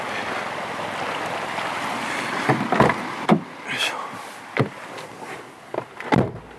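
Suzuki Jimny JB64's driver's door opened with a few clunks as someone climbs into the seat, then slammed shut about six seconds in, which cuts off the steady outdoor rushing noise.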